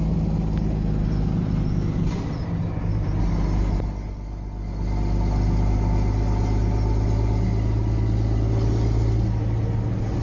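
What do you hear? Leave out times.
A Volvo tipper-grab lorry's 550 bhp diesel engine with a straight-through Truckmax exhaust, heard from inside the cab while driving: a steady, deep engine drone whose note steps and briefly dips several times.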